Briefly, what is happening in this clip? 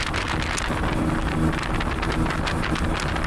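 Tuk-tuk engine running steadily as the three-wheeler drives along, with heavy wind buffeting the microphone.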